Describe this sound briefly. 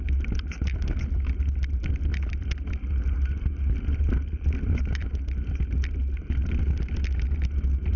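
Mountain bike riding over a rough, stony dirt trail, heard from a camera mounted on the handlebar: a heavy low rumble of wind and vibration on the microphone, tyres on gravel, and constant rattling clicks as the bike jolts over rocks.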